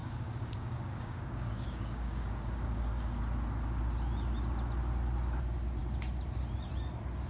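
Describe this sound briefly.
A steady, high-pitched chorus of insects trilling in summer woodland, with a few faint chirps.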